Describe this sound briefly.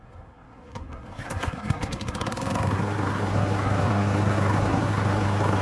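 Briggs and Stratton 6.5 hp single-cylinder four-stroke lawn mower engine being started.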